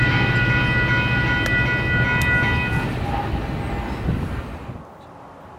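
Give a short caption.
Union Pacific diesel-led double-stack freight train passing close by: loud rolling wheel noise over a steady low engine drone.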